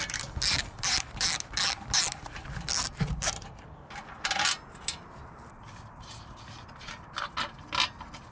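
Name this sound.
ratchet wrench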